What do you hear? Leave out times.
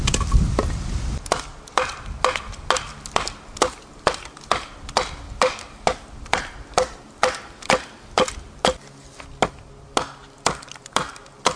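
Hatchet hewing a split birch log on a wooden chopping block.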